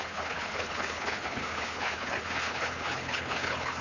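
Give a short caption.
Engine-driven sugar cane crushing mill running: a steady engine hum under the clatter of its open cast-iron gears while cane is fed through the rollers.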